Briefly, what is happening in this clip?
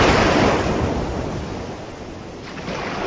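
Ocean surf: waves breaking and washing up onto a beach.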